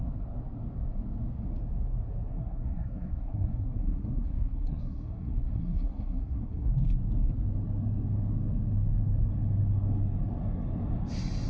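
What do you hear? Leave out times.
Steady low rumble of engine and road noise heard inside a pickup truck's cab while driving.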